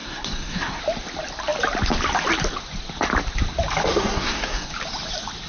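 Water splashing and trickling in a run of irregular splashes, with a few short squeaks mixed in, fading out near the end.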